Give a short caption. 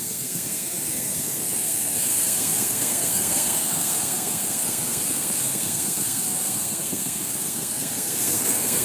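Surf breaking and washing up a sandy beach: a steady noise of waves with no words, cutting out for an instant late on.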